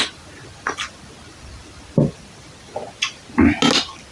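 Close-up eating sounds: a drink from a plastic cup, then a metal spoon knocking and scraping in an enamel bowl. They come as a few separate clicks and knocks, with the loudest cluster near the end.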